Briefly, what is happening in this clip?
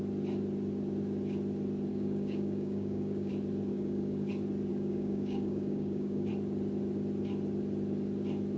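Steady low hum of running aquarium equipment.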